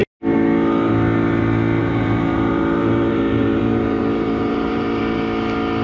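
Boat engine running steadily under way, with a brief dropout to silence about a third of a second in.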